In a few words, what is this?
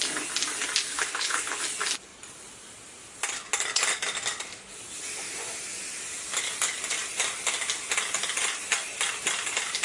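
spray can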